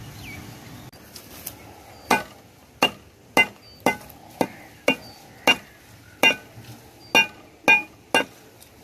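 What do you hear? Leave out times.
Hand sickle chopping a bunch of Bermuda grass against a wooden log.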